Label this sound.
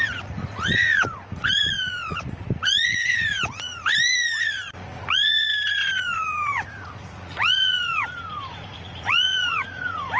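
kitten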